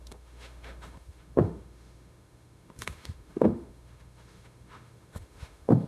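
Bengal kittens landing on carpet after leaping at a feather wand toy: three soft thumps about two seconds apart, with faint ticks and rustles between.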